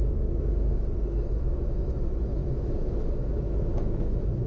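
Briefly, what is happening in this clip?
A car driving along a road.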